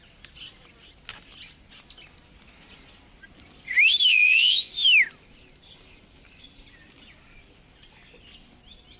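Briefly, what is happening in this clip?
Indian ringneck parakeet giving three short bouts of loud, high, looping whistled calls, each a quick run of rising-and-falling notes.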